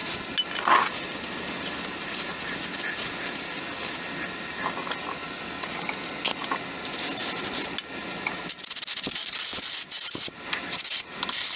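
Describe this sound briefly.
Scattered light clicks of hand work.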